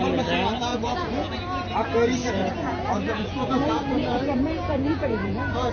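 Indistinct talk of several people nearby, voices overlapping in crowd chatter.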